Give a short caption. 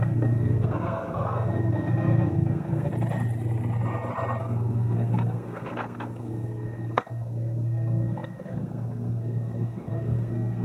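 Steady low machine hum from a homemade 3D printer and its enclosure, with a faint high whine and the loudness rising and falling.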